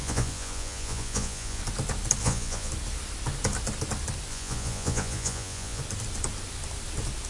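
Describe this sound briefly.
Typing on a computer keyboard: a run of irregular keystroke clicks, some quick bursts and short pauses, over a low steady hum.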